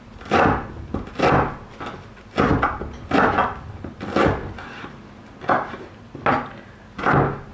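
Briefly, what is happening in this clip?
Kitchen knife finely chopping fresh parsley and dill on a wooden cutting board.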